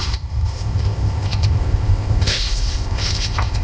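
Thin, single-sided copy-paper pages of a thick coloring book being turned and handled, rustling in short bursts: one at the start, another about two and a half seconds in, and more near the end.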